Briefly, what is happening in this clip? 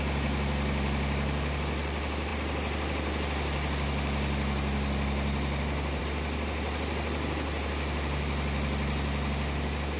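Sawmill machinery running with a steady engine-like drone.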